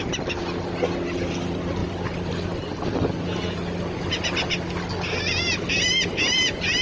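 A steady low motor drone, then a bird calling over and over: a fast run of short, arched calls about two a second, starting about two-thirds of the way in and getting louder.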